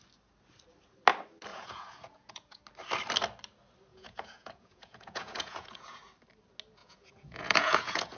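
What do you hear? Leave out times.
Resin diamond-painting drills poured from a small plastic bag into a glass jar, and glass jars with aluminium screw caps handled and set into clear plastic storage drawers: repeated bursts of small hard clattering, rattling and plastic rustling, with the loudest clatter late on.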